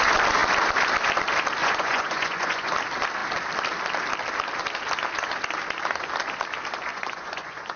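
A large audience applauding: many hands clapping at once. It starts abruptly right at the start and slowly dies away near the end.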